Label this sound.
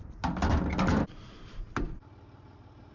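motor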